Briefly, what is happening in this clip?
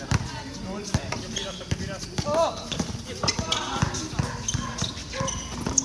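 A basketball bouncing on an outdoor hard court, a series of sharp, irregularly spaced thuds, with players' voices calling out between them.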